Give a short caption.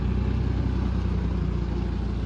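Diesel engines of a John Deere and a New Holland tractor running steadily while dragging levelling blades through deep mud.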